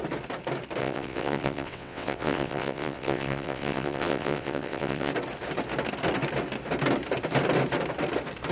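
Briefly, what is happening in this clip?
Rain falling on a car's roof and windshield, heard from inside the car: a dense, steady patter of drops.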